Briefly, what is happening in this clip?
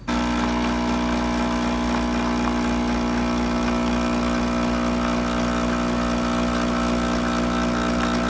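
Capsule coffee machine's pump buzzing steadily while it brews a cup of espresso.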